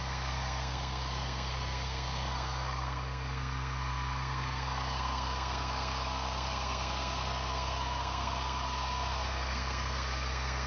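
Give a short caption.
Cummins ISC 8.3-litre inline-six turbo diesel in a rear-engine school bus, idling steadily, with a thin high whine over the low engine note.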